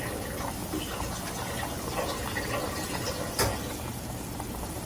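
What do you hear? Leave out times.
A saucepan of barbecue sauce and rib pan juices at a rolling boil on an electric flat-top stove, bubbling steadily as it is brought to the boil to reduce down. A few brief sharp clicks stand out now and then.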